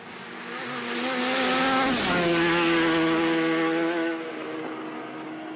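Racing motorcycle at full throttle passing close by: the engine note builds to its loudest about two seconds in, drops sharply in pitch as the bike goes past, then fades.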